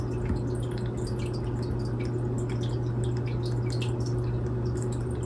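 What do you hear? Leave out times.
Aquarium filter running: a faint steady hum with many small, irregular drips and trickles of water.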